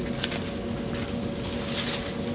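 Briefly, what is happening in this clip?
Thin Bible pages being turned: several short, soft paper rustles over a steady hum.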